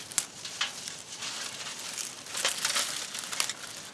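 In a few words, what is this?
dry twigs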